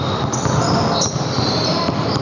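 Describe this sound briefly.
Basketball being dribbled on a hardwood court, a run of bounces, with sneakers squeaking in short high chirps as players cut and run.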